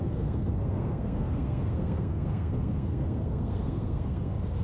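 Strong tornado wind buffeting the microphone: a steady, loud low rumble.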